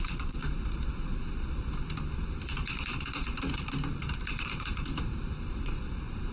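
Computer keyboard typing in short bursts of rapid keystrokes, with brief pauses between the bursts.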